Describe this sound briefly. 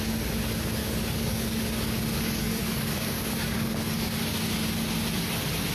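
Coffee roaster running.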